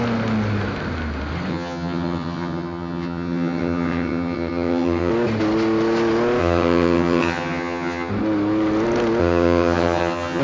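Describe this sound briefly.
Ford Capri Turbo's engine heard loud from inside the cabin, revving up and dropping back again and again as the car accelerates and slows through a tight course.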